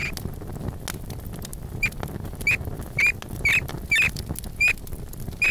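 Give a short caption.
A mouse squeaking in short, high squeaks.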